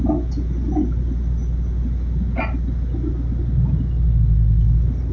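Water well drilling rig's engine running steadily with a low hum that swells for about a second around four seconds in. A single sharp metallic knock comes about two and a half seconds in.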